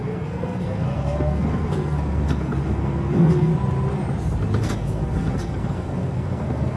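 Scania L94UB bus pulling away under power, its ZF automatic gearbox whining as the revs rise, dropping as it changes up about a second in, then rising again. Short clicks and rattles come through throughout.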